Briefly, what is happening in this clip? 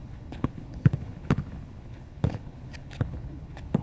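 Soccer ball being kicked against a practice wall and bouncing on asphalt, with running footsteps.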